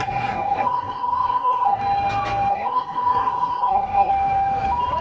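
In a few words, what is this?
siren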